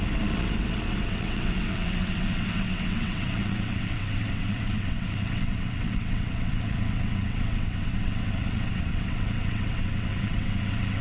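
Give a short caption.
Motorcycle engine running at a steady cruising speed, with a constant rush of wind and road noise.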